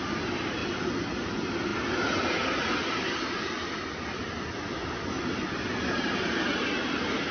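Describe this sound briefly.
Freight train passing close, hauled by two Siemens Vectron electric locomotives.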